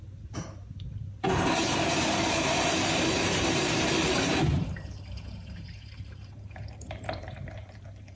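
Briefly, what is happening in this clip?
LG front-loading washing machine filling early in a cottons cycle.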